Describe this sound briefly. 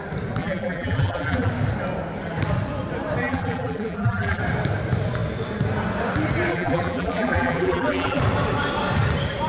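Game sounds of indoor pickup basketball on a hardwood gym floor, echoing in a large hall: a basketball bouncing, players' indistinct shouts and chatter, and sneakers squeaking.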